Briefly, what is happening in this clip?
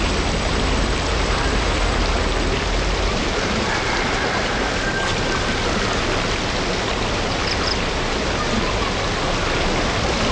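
Steady rush of running water, even and unbroken, with a few faint short chirps above it.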